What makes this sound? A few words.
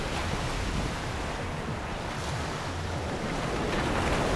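ocean waves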